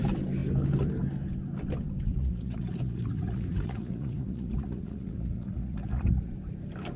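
A small electric motor on a bass boat humming steadily, switching on at the start, with a few light knocks over it.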